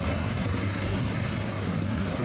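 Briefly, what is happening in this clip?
Curtiss P-40 Warhawk's liquid-cooled V-12 piston engine running at low taxiing power as the fighter rolls past and away.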